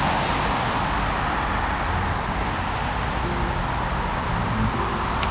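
Wind buffeting the microphone of a camera carried on a run: a steady low rumble with no clear rhythm.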